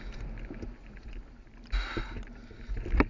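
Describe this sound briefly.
Mountain bike descending a dry dirt trail at speed: a steady low rumble of tyres on loose dirt and wind across the microphone, broken by frequent irregular knocks and rattles of the bike's frame and chain over bumps.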